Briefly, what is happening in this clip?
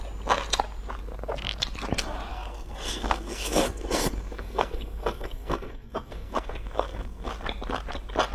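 Close-miked chewing of a stuffed flatbread with crispy fried filling.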